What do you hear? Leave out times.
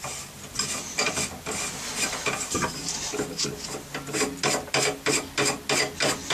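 Parts of a Price Pfister shower valve trim being twisted and worked by hand at the valve stem.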